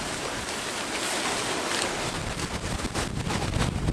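Strong wind gusting across the microphone while the bell tent's fabric flaps and rustles as it is lifted and spread out, with sharper crackling flaps in the second half.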